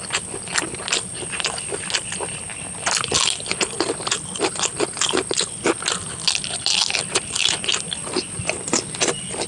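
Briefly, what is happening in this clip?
Close-miked eating: a man chewing rice and chicken curry eaten by hand, with many quick, irregular wet smacks and clicks of lips and mouth.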